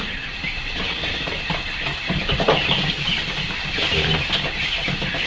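Coturnix quail chicks peeping in a brooder box, a steady run of short, high chirps.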